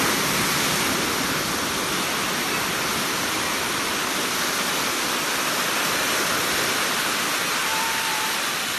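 Ocean surf: a wave breaks close by right at the start, then its whitewater rushes in over the shallows as a steady roar of foam that eases off slightly toward the end.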